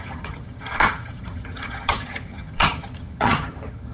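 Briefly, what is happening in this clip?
Small white cardboard card boxes and plastic card holders being handled: a run of sharp clicks and taps, a few louder than the rest, with light cardboard rustling as a box lid is lifted off.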